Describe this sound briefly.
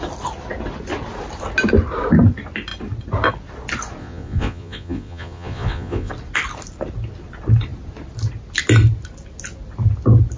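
A person chewing food close to the microphone: irregular mouth clicks and crunches.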